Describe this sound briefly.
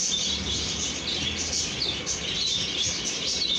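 Many small birds chirping at once, a dense, continuous chatter of short high chirps, over a low steady hum.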